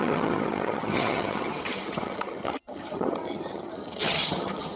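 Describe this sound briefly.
A ground firework goes off.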